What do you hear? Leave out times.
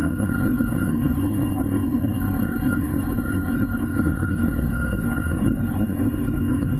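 Diver propulsion vehicle (underwater scooter) running underwater.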